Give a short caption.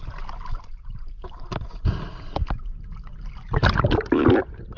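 Water swishing and gurgling around a camera filmed in the sea, with irregular knocks and bumps against the housing.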